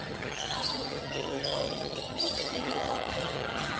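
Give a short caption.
A basketball bouncing and being dribbled on a wooden gym floor during play, irregular thuds echoing in a sports hall, with players' voices mixed in.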